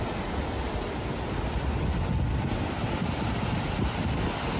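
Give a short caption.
Wind buffeting the microphone, with a low, uneven rumble, over the wash of small waves breaking on a sandy beach.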